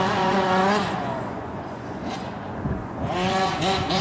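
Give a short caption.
Small two-stroke petrol engine of an FG large-scale RC monster truck revving up and holding a steady high buzz under throttle.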